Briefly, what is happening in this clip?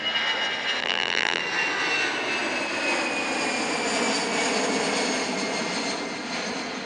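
Air France Airbus A320-family twin-jet with CFM56 turbofans climbing out after take-off and passing close.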